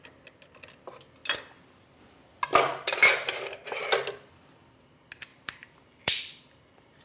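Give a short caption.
Metal torch-holder parts and hex keys clinking and clattering as they are handled and set down, in scattered bursts.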